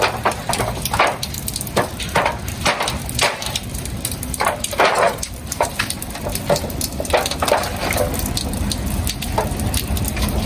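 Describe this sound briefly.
A knife chopping and slicing into a whole river catfish laid on a plastic sheet: a long series of irregular knocks and short cutting strokes, over a steady low hum.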